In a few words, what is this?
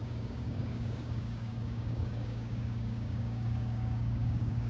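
outboard motor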